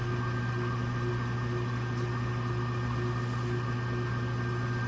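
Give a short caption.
Electric potter's wheel motor running at a steady hum.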